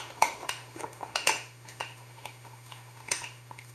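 A metal spoon stirring in a glass mason jar, clinking irregularly against the glass as almond milk is mixed into the oats and protein powder. The clinks come several a second at first and thin out past the middle.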